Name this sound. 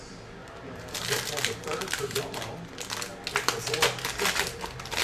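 card pack wrapper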